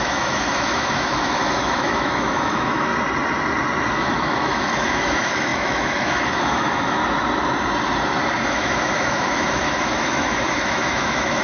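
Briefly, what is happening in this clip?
Handheld propane torch flame burning with a steady, unbroken roar as it heats a copper bus-bar soldering tool hose-clamped to its tip.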